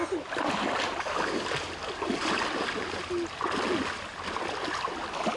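Shallow stream water splashing in short, irregular bursts as people wade through it and jab at fish with sticks.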